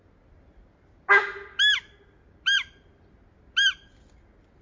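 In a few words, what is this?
deer call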